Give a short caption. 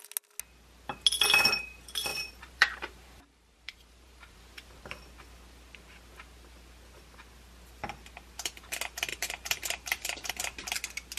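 A spoon clinking and scraping against a glass food container while matcha powder is stirred into Greek yogurt.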